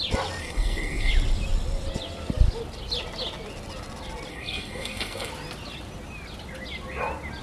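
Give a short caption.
Small birds chirping and singing, many short notes coming one after another.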